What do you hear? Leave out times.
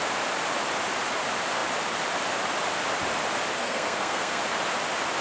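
Ryusei Falls, a tall waterfall, giving a steady, unbroken rush of falling water.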